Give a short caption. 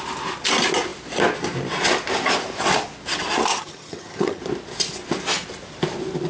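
Cardboard packaging being handled and its flaps folded, a string of sharp taps, scrapes and rustles.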